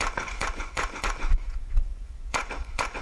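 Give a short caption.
Pistol fired in fast strings of shots, in quick pairs and groups with short pauses between.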